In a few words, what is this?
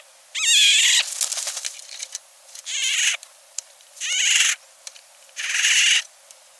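animal call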